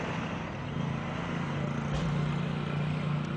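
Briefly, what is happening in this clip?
Street traffic noise with a motor vehicle's engine running close by.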